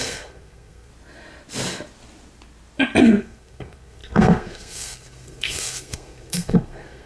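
Close-up eating and breathing sounds: short sniffs and breaths, a brief low murmur, and a few sharp cracks and taps as snow crab legs are handled. The loudest crack comes a little past halfway.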